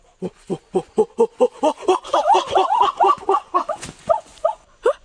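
A person making a fast run of short voiced grunts or cries, about four or five a second, rising in pitch toward the middle, then slowing to a few spaced cries near the end.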